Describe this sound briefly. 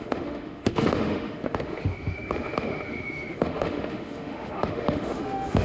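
New Year fireworks going off around a town.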